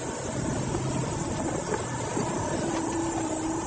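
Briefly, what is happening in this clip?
Engine of a canvas-topped off-road vehicle droning steadily as it drives along a rough dirt track.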